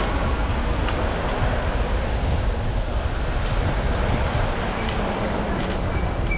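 Steady low rumble of wind on a bike-mounted action camera's microphone, mixed with street traffic noise, while riding an e-bike down a city street. In the last couple of seconds a few faint high-pitched tones sound briefly.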